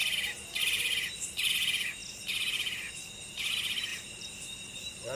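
An animal calling five times, each call a loud buzzy trill about half a second long, roughly a second apart. Under it runs the steady high drone of crickets.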